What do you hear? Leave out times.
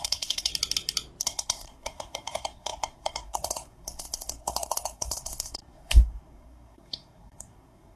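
Razer DeathAdder V3 Pro gaming mouse clicking in rapid runs of sharp clicks as its buttons and scroll wheel are worked by hand.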